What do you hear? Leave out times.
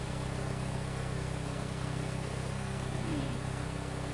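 Ford GPW jeep's four-cylinder flathead engine idling steadily.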